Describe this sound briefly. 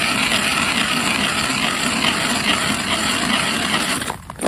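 Hand ice auger drilling into lake ice.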